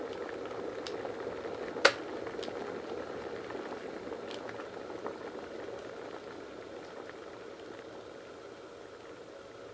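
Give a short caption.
T-fal Justine+ electric kettle boiling a full 1.2 L of water: a steady rushing bubbling.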